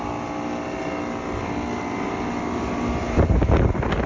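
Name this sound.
machine hum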